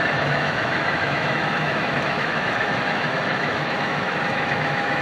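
HO-scale model double-stack container train rolling past on its track, a steady whir of wheels on rails and running gear.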